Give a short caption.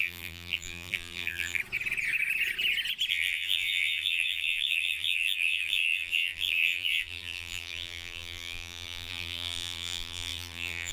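Caged pentet matahari shrikes calling.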